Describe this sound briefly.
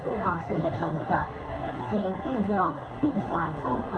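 Cabin noise of an AREX 1000 series express train running.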